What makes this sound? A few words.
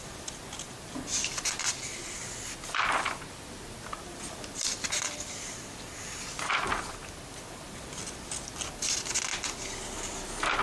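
page turning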